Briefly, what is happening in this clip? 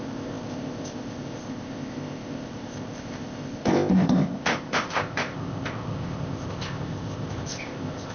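Plastic buckets being handled and set down.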